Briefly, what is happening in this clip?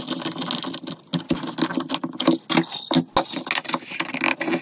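Scattered light clicks and knocks of wood being handled.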